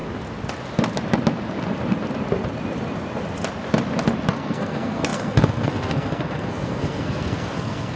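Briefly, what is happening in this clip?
Aerial fireworks display: shells bursting in close succession, many sharp bangs over a continuous rumble.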